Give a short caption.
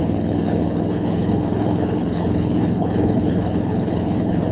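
2019 Harley-Davidson Street Bob's Milwaukee-Eight V-twin engine running steadily while riding, heard from the rider's helmet.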